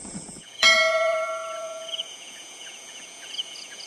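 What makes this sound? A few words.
chime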